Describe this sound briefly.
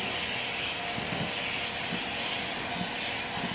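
A pet grooming dryer (blower) running steadily, a continuous airy hiss with a faint steady hum from its motor.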